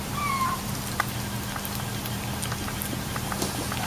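Bengal kitten giving short, high mews, each falling slightly in pitch: one about half a second in and another near the end.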